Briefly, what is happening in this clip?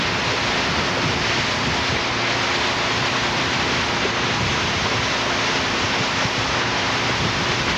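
Motorboat underway: a steady engine drone under the rush of its wake water along the hull and wind buffeting the microphone.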